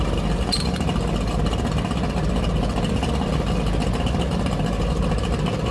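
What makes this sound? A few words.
boat engine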